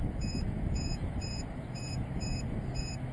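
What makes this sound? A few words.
alarm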